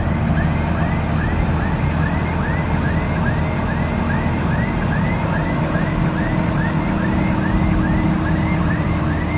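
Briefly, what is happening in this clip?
Backup alarm of a heavy earthmoving machine chirping rapidly and evenly over its loud running engine.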